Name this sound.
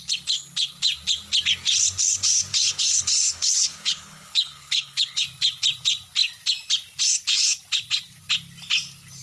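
songbird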